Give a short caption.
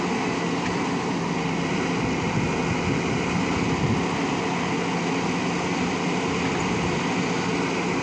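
JCB 3DX backhoe loader's diesel engine running steadily as the backhoe arm digs.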